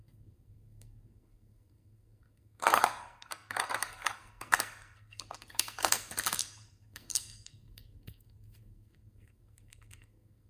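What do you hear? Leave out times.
Small hard-plastic toy case and its little nail-polish bottles being handled.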